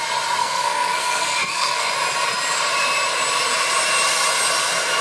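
A de Havilland Canada DHC-3 Otter floatplane's turboprop engine running with the propeller turning, a steady engine noise with a high whine, growing slightly louder.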